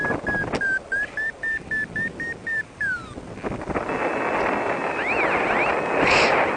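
Paragliding variometer beeping quickly, about five short beeps a second, its pitch stepping slightly up and ending in a falling glide about two and a half seconds in: the lift tone of a climb in a thermal. Wind then rushes over the microphone, with a brief louder gust near the end.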